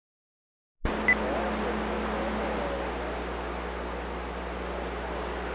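CB radio receiver static: an even band-noise hiss from the radio that switches on abruptly about half a second in, with a brief tone blip just after.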